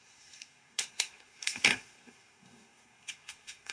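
Scissors snipping through a small piece of paper: a few sharp cuts between about one and two seconds in, the last the loudest, then a run of faint clicks near the end.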